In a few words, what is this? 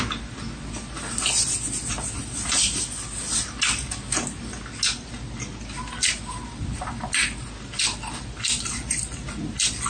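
chewing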